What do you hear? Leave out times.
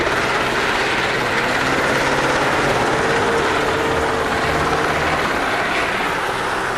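A Sea King rescue helicopter's rotors and engines running steadily overhead, heard over the engine drone and the wind-and-water rush of an open inshore lifeboat in choppy sea.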